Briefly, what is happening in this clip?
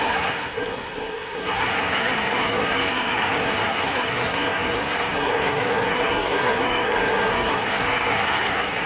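Steady hiss and hum with no speech.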